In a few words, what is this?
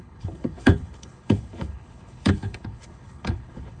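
plastic housing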